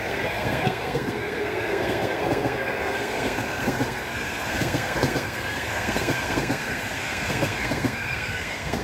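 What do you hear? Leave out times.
Passenger coaches rolling past at speed.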